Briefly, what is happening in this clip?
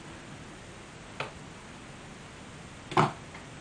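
Sparse small metallic clicks and taps, irregularly spaced, as a tiny self-tapping screw is fiddled into a tag-board mounting on a Marconi CR100 receiver's metal chassis with fingers and tweezers. The loudest click comes late on, over a faint steady hum.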